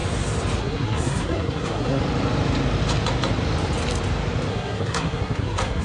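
Steady low machine hum, with a few short sharp cracks a little past halfway and again near the end, as a stick welder's electrode is struck on a galvanised steel box-tube truss joint to tack it.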